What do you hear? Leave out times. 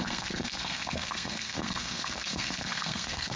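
Shrimp toast deep-frying in hot oil.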